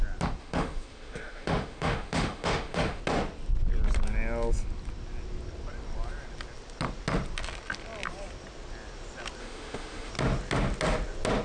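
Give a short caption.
Claw hammer driving roofing nails through a roof vent's flange into asphalt shingles.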